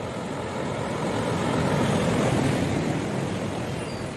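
A car driving through floodwater, its tyres pushing up a wave of water. The splashing swish swells as it passes about two seconds in, then fades.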